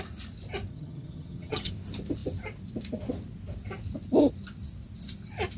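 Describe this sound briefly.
Chopsticks and spoons clicking against small bowls during a meal, over a low steady rumble. Scattered short animal calls sound through it.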